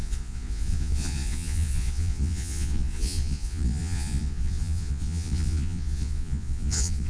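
Mountain bike riding down a dirt singletrack: a steady low rumble of wind on the microphone and tyres over the ground, with scattered rattles and a sharp clack about six and a half seconds in.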